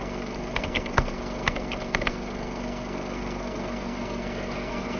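A steady drone of several held tones, with a cluster of about six sharp cracks in the first couple of seconds.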